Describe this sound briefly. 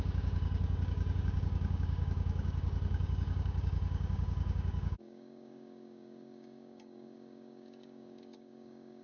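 The homebuilt bandsaw mill's engine running steadily.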